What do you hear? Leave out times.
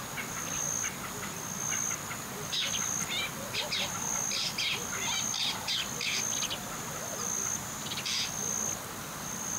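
Nature ambience.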